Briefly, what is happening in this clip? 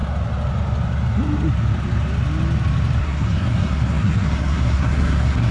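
Large tractor pulling a combined cultivator seed drill across tilled soil, its engine running steadily under load as it passes.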